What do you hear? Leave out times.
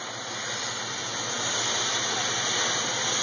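A vehicle engine idling under a steady hiss.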